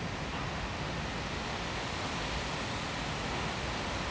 London Borough of Hackney, Greater London, UK - Storm 'St Jude', sycamores, gusts and a magpie
The biggest storm in London for years was named 'St Jude' - the patron saint of lost causes. This was recorded from my back window. Most of the sound is wind blowing through two high sycamore trees - some intense gusts followed by a minute or three of relative quiet was the pattern. Planes were still flying over into Heathrow and magpies seemed untroubled.
October 2013